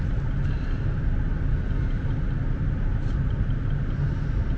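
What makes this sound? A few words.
hum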